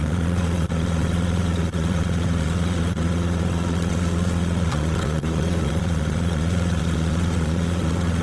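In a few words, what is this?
chainsaw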